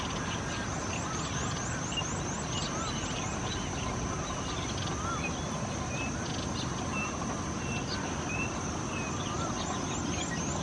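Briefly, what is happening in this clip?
Outdoor ambience of birds and insects: a steady high insect drone with short runs of rapid ticking that come and go several times, scattered short bird chirps and calls, over a steady low rumble.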